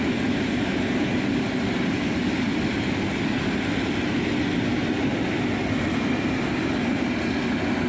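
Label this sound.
freight train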